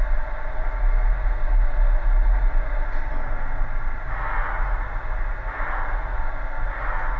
Utena, Lithuania, temporary fence
at the construction of new supermarket. the teritory surrounded by temporary metalic fence, so, after some time, this sound will disappear in reality. contact microphones on two different segment of fence creates interesting and horrifying effect